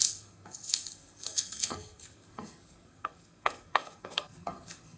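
Short clicks, taps and scrapes of a stainless-steel garlic press squeezing a garlic clove and a wooden spoon scraping the crushed garlic off the press over a glass bowl, a dozen or so irregular strokes.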